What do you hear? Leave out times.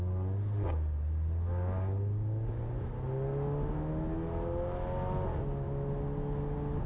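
Catless, tuned Audi S3's turbocharged four-cylinder accelerating, heard from inside the cabin.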